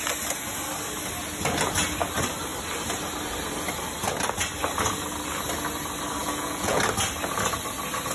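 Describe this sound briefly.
Tauler Printlam 52 sheet laminator running with its automatic feeder: a steady machine hum and hiss.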